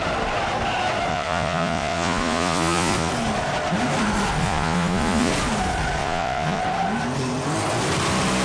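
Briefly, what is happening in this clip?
Toyota 86-X drift car heard from inside the cabin, its engine revving up and down again and again through a run of drifts over the constant noise of tyres sliding and squealing.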